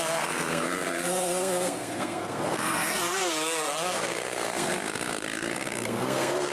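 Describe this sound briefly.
Several racing dirt-bike engines revving hard, their pitch climbing and dropping again and again as the riders work the throttle through the corners and bumps.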